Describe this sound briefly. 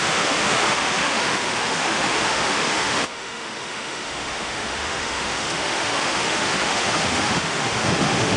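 Steady, dense hiss of heavy rain and hail falling during a hailstorm.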